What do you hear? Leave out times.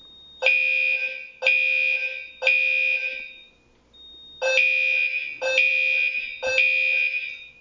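Fire alarm horns, a System Sensor low-frequency horn and a Gentex Commander 3 set to mechanical horn, sounding in the temporal-three evacuation pattern.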